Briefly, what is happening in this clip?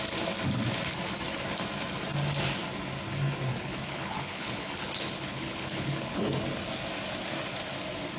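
Chana dal and greens pakoras deep-frying in hot oil in a kadhai: a steady sizzle with crackles that starts suddenly as the batter goes into the oil.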